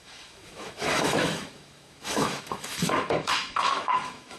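A large cardboard box being lifted up and off a generator on a wooden pallet: cardboard scraping and rustling, one longer scrape about a second in, then a run of shorter scrapes and knocks.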